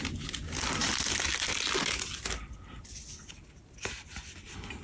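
Foil wrapper of a Yu-Gi-Oh Mega-Tin mega pack crinkling and tearing as it is ripped open, for the first two and a half seconds. Then quieter handling, with a single click about four seconds in.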